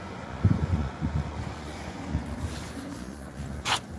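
Wind buffeting the microphone over a low rumble, with uneven gusts about a second in and a sharp click near the end.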